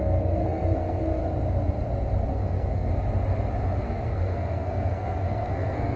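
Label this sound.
engine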